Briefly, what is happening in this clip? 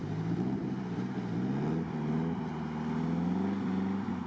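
Suzuki Samurai engine revving hard under load on a deep-sand climb, its pitch rising and falling as the throttle is worked.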